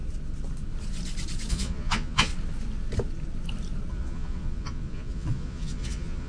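Small clicks, taps and rustles of an aluminium drink can and a paper napkin being handled on a table, over a steady low room hum.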